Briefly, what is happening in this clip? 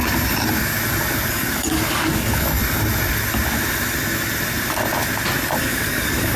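Pot of chickpeas at a rolling boil, bubbling steadily, while a metal spoon stirs them.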